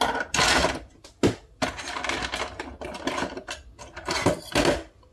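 Hands handling small objects: rustling and scraping, with sharp clicks and knocks. The loudest click comes just before it falls quiet near the end.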